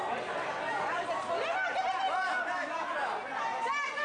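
Several high-pitched young voices shouting and calling over one another, girls playing rugby.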